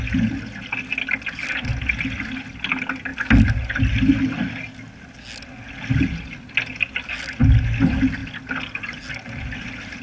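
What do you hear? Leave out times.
Canoe paddle strokes.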